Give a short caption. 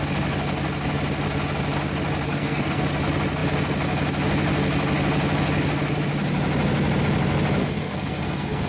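Band sawmill running steadily as its blade rips lengthwise through a teak log: a continuous loud mechanical drone with a constant low hum.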